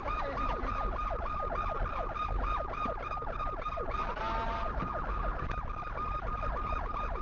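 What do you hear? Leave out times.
Police car siren sounding a fast, steady warble, over the low rumble of a car driving at highway speed.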